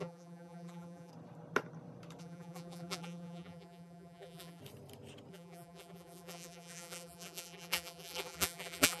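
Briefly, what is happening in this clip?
Hands handling a plastic-wrapped pack of paintbrushes.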